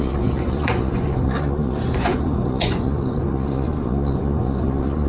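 A few light clicks of a metal fork against a ceramic plate as cake is cut, over a steady low hum.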